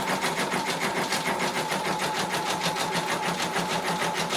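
Multi-needle embroidery machine stitching a design onto a hooped stuffed animal, with a rapid, even ticking of stitches and a steady motor hum.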